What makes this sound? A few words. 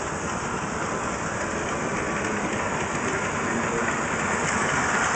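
model train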